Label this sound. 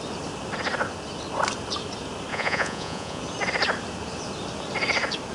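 frog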